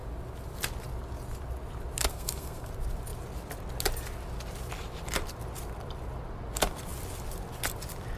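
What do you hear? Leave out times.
Hand pruning shears snipping through the stems of a tomato plant.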